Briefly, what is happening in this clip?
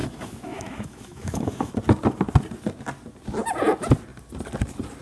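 Cardboard puzzle box being handled and opened: irregular taps, knocks and scrapes of the box and its lid.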